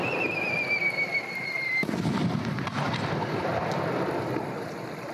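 Aerial fireworks: a wavering whistle falls in pitch for about two and a half seconds as a whistling shell climbs, then a sharp bang as a shell bursts, followed by a rolling, echoing rumble. Another sharp bang comes near the end.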